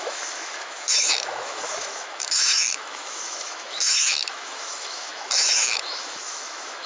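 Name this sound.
fly line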